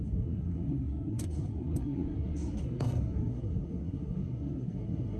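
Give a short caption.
Stainless steel surgical clamps and a wire instrument stringer clinking lightly as the clamps are threaded onto the stringer.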